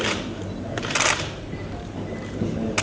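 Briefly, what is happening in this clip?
Camera shutters clicking several times at irregular intervals over a low, steady room hum.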